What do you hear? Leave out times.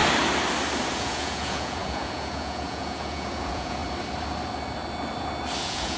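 Trapezoidal sheet roll forming line running.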